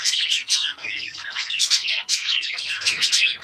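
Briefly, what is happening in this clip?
Several budgerigars chattering and warbling without pause: a dense stream of fast chirps and clicks.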